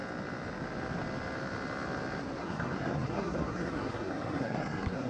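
Yamaha R15M's 155 cc single-cylinder engine running at road speed while the bike gathers speed, under heavy wind rush over the microphone.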